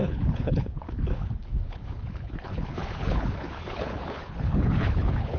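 Wind buffeting the camera microphone: a gusting low rumble that rises and falls.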